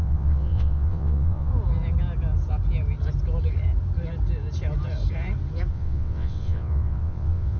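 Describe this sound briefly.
Car driving slowly with a window open: a steady, loud low rumble of wind buffeting the microphone over the car's tyre and road noise.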